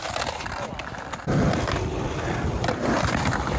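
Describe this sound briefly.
Skateboard wheels rolling on concrete, with several sharp clacks of boards striking the ground.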